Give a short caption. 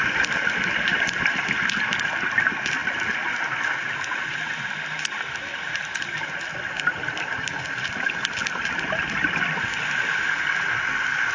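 Underwater sound picked up by an action camera sealed in its waterproof housing: a steady muffled water hiss with a constant mid-pitched hum that swells and fades slowly.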